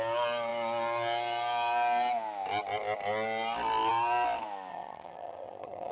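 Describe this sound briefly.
Stihl chainsaw ripping lengthwise through a log at high revs, its pitch dipping again and again as it loads up in the cut.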